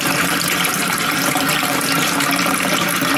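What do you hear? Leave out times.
Armitage Shanks low-level toilet cistern refilling through its blue plastic fill valve.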